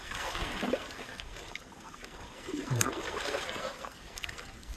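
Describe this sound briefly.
A fish being played on a light spinning rod in a shallow stream: the spinning reel is cranked and water sloshes and splashes, over an uneven low rumble broken by scattered short clicks.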